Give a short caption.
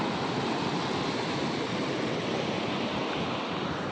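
Fast mountain stream rushing over rocks in white-water rapids: a steady, even rush of water, with some wind on the microphone.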